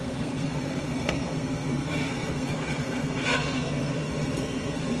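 Steady low mechanical hum in a kitchen, with a few light clicks of lobster shell against the steel stockpot as live lobsters go into the boiling water. The loudest click comes about three and a half seconds in.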